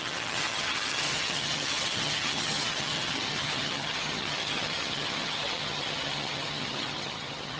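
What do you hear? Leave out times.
Model trains running on the layout's track: a steady rushing hiss of small wheels on the rails and the locomotive motors.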